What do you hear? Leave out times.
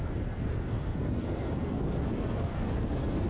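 Steady road and engine rumble of a vehicle driving along, with wind buffeting the microphone.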